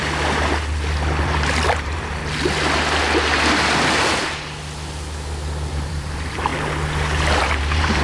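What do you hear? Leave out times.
Small waves breaking and washing up onto a sandy beach.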